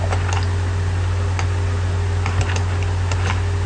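Scattered light clicks of a computer mouse and keyboard, about eight in all, over a steady low electrical hum.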